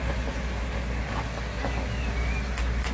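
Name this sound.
knife chopping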